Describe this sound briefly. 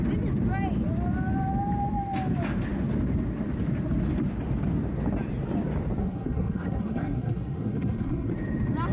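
Wooden roller coaster train running along its track, heard from on board as a loud, continuous rumble of wheels on rail.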